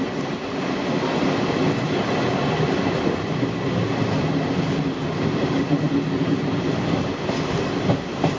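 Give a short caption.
Regional passenger train running slowly over station pointwork, heard from an open carriage window: a steady rolling rumble with wheels clattering over rail joints and switches, and a faint steady whine.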